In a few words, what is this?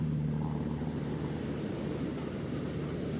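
engine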